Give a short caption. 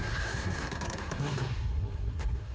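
Steel tool box locker door being swung open and the metal drawers inside handled, giving low mechanical handling noise and sliding metal.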